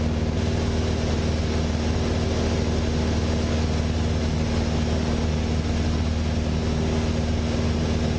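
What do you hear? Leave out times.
Mooney M20J's four-cylinder Lycoming IO-360 engine and propeller running at steady power in flight, heard from inside the cabin as a loud, even drone with airflow noise over it.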